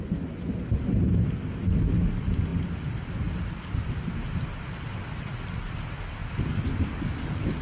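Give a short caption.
Steady rain falling on open water, an even hiss of many drops.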